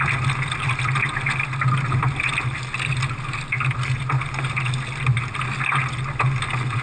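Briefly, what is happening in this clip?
Water lapping and splashing against the hull of a Zegul Baidarka sea kayak as it moves through choppy lake water, with irregular small splashes over a steady low hum.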